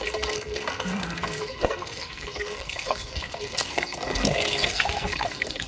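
Water poured from a plastic jug through a mesh strainer of passion fruit pulp and seeds, trickling and splashing into a metal saucepan of juice.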